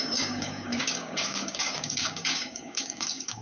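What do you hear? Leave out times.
Mustard and cumin seeds spluttering in hot oil in an aluminium kadai, with irregular sharp pops and crackles as the mustard seeds burst and jump against the metal. This is the tempering (vaghar) coming to readiness.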